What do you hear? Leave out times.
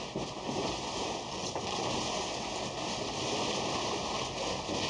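Plastic sheeting rustling and knocking as it is handled.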